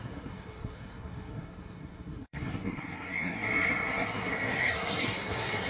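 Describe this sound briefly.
Airliners on approach passing low overhead, one after another.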